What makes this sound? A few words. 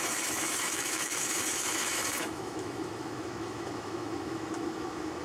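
arc welder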